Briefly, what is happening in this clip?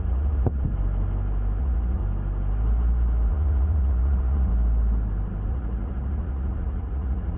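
Truck engine and tyre noise heard from inside the cab while driving a sandy dirt road.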